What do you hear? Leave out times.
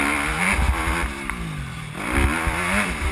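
Motocross bike engine heard from a camera mounted on the bike during a lap. It revs up and drops back over and over as the rider accelerates, shifts and rolls off for corners.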